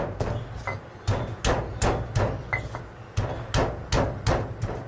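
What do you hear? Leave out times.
Hand-worked kitchen utensil striking again and again as chilies and spices are prepared by hand.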